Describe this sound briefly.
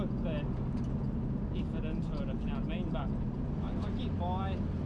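Interior drone of a Morris Minor's small four-cylinder engine and road noise inside the cabin while driving, heard under a man's talking.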